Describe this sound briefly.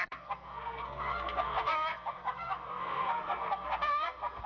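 Chickens clucking in a dense, continuous chatter, with rooster crowing, and a low steady hum underneath.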